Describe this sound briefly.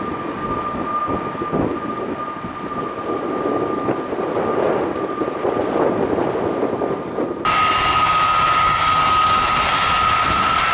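Jet airliner engines running, with several steady high whining tones over a broad rush.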